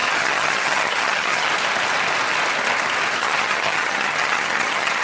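Studio audience clapping steadily, a dense, even patter of many hands.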